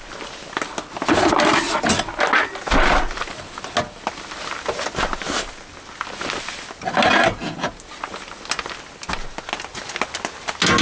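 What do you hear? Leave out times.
Camp gear being handled at a vehicle's rear door.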